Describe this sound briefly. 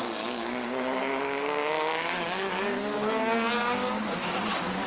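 Porsche 997 GT3 Cup race cars' flat-six engines. One engine holds a steady low note while others rev up and fall back several times, the pitch rising and dropping as the cars pull away.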